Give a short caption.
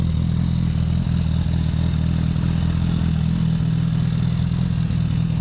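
Honda CBR1000RR Fireblade's inline-four engine idling steadily through an aftermarket Akrapovic exhaust, with an even, unchanging low note.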